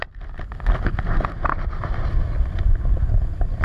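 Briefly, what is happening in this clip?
Wind buffeting the microphone outdoors, a steady low rumble with many irregular clicks and knocks.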